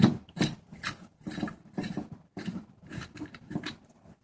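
A hex nut being spun off the threaded crankshaft end of a two-cycle leaf blower by hand, giving irregular small metallic clicks and scrapes as it turns, with a louder knock near the end.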